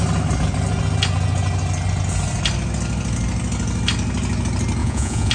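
Harley-Davidson V-twin motorcycle engine idling steadily.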